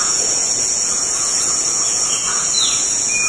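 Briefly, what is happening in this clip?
A steady, high-pitched drone of insects.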